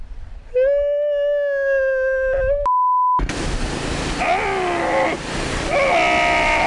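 A man screams a long, high, held note, broken off by a short censor bleep; then, over the steady hiss of a pressure-washer jet, he lets out more drawn-out yells and groans, the last one long and sliding down near the end.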